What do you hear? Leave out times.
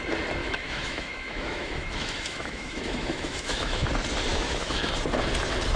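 Mountain bike rolling fast down a dirt singletrack.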